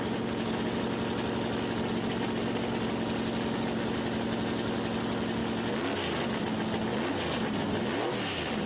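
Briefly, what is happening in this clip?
Engine idling with a steady rumble.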